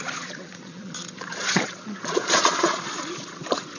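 Water splashing beside a boat as a hooked striped bass is brought up to the surface, with a busy patch of splashes and knocks about two seconds in, over a steady low hum.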